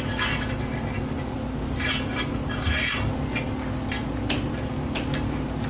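Light metal clicks and clinks of a pop-up drain's lift rod and strap being handled as the small clamping nut is worked onto the lift rod, with short rattling clusters about two and two and a half seconds in.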